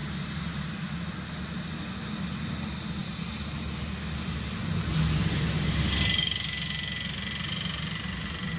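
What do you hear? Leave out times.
Airbus A320-family airliner's jet engines running at idle while it taxis: a steady high-pitched whine over a low rumble.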